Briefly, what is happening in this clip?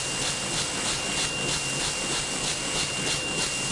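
Century-Tech CT-9914 left-handed servo wicketer running at speed, its rotating arms sweeping plastic bags onto the wicket stack. A steady machine noise with a fast, even beat, over a steady high whine.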